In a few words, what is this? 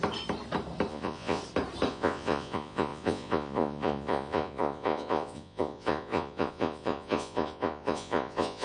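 cleaver chopping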